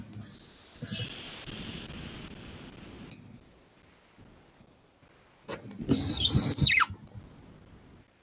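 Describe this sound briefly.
Handling noise picked up by an open video-call microphone.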